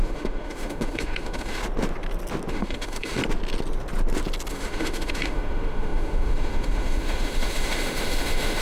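Displaying male western capercaillie (wood grouse) giving scattered sharp clicks, followed from about halfway by a soft hissing. A low steady hum runs underneath.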